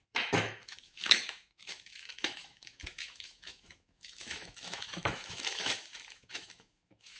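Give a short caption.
Clear plastic shrink wrap being cut open and torn off a cardboard product box.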